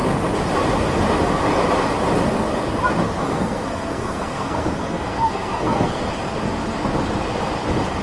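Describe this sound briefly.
Running noise of a JR West 225 series 0 electric train (Toyo IGBT inverter car) heard inside the passenger car under way: a steady rumble of wheels on rail.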